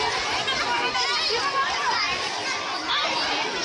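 Many children's voices chattering and calling out over one another at play, with no single clear speaker.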